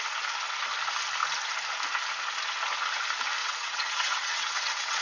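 Marinated fish pieces shallow-frying in hot mustard oil: a steady sizzle with dense crackling, as a wooden spatula turns the pieces over in the pan.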